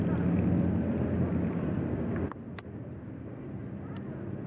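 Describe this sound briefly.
A fire engine's motor running at high revs to drive its water pump, a loud steady drone.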